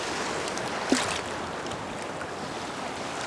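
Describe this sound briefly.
Steady wash of shallow sea surf around a person standing in the water, with wind on the microphone.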